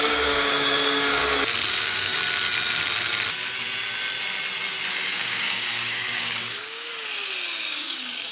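Angle grinder with a thin cutting disc cutting into the rusty steel handle of an antique cleaver: a steady motor whine over harsh cutting noise. About six and a half seconds in it is switched off, and the disc winds down with a falling whine.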